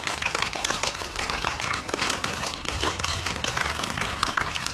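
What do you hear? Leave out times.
Audience applauding, a dense patter of hand claps that keeps on at an even level.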